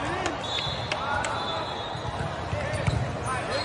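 Echoing volleyball-hall din: many voices of players and spectators, with the sharp smacks of volleyballs being struck on the courts. The loudest is one hard hit about three seconds in.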